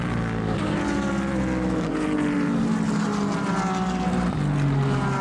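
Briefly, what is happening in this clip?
Race cars' engines running at speed on the circuit, their pitch climbing and dropping in steps through gear changes. Several cars overlap.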